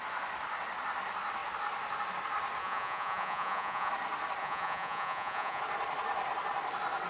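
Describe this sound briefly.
Model steam locomotive and freight cars running along the layout track.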